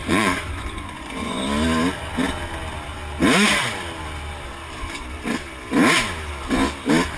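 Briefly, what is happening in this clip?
Yamaha YZ125 two-stroke dirt bike engine revving up and backing off again and again as it is ridden through tight turns.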